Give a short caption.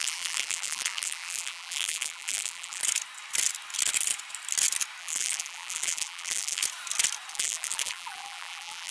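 Hand punch working through an aluminum piano hinge and panel to make rivet holes.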